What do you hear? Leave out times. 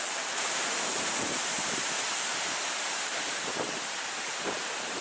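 Rough sea churned up by a strong jugo (south-easterly) wind: a steady loud rush of surf surging and breaking against rocks, with wind gusting on the microphone.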